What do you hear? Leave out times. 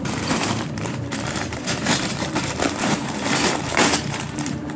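Plastic crinkling as a bag of Lego parts is handled.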